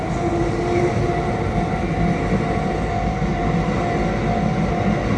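Electric commuter train rolling through a level crossing, its wheels rumbling steadily on the rails, while the crossing's warning bell keeps ringing with a steady tone.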